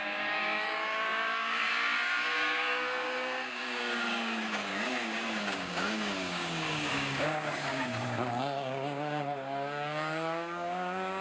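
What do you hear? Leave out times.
Classic rally car's engine revving hard on the approach.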